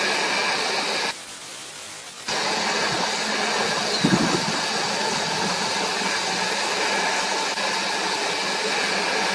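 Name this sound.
background noise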